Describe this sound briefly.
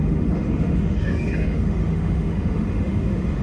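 Boeing 737-800 cabin noise during taxi, heard from a window seat over the wing: a steady low rumble with an even hum from the CFM56-7B jet engines, not changing in loudness.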